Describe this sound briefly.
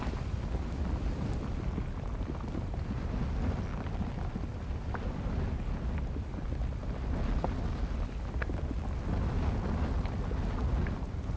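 Volcanic eruption and lava flow: a steady deep rumble with scattered small crackles.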